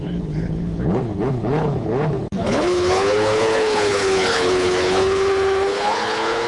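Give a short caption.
Superbike engine revving hard in long rising and falling sweeps.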